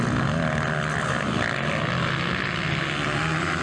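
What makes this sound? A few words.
motocross bike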